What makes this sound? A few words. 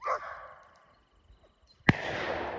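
gunshot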